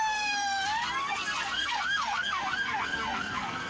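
British police car siren: a slow falling wail that switches, about a second in, to a fast yelp rising and falling about three times a second.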